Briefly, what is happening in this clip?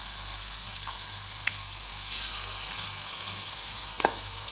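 Chilli-marinated prawns sizzling in hot coconut oil in a frying pan.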